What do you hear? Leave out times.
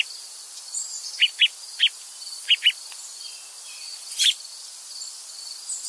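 Small songbirds calling with many short, sharp chip notes at irregular intervals, over a steady faint high hiss.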